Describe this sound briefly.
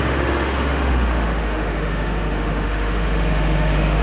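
Heavy diesel engine of earthmoving machinery running steadily, a low, even drone.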